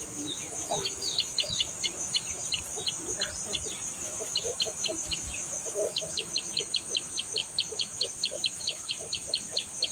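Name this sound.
bird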